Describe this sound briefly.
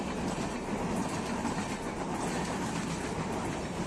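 WDP4D diesel locomotive hauling the Rajdhani Express.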